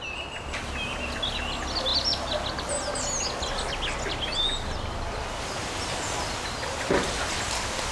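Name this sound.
frying fish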